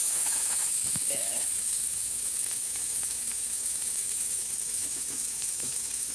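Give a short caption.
Diced smoked pork belly and onions sizzling steadily in a nonstick frying pan as the pork renders out its own fat, with no oil added.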